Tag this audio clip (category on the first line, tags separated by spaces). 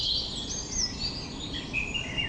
Soundscapes > Nature
Dendrophone natural-soundscape artistic-intervention field-recording weather-data phenological-recording raspberry-pi nature modified-soundscape soundscape alice-holt-forest data-to-sound sound-installation